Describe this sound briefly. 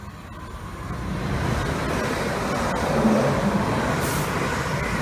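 Siemens Desiro electric multiple unit passing through the station without stopping.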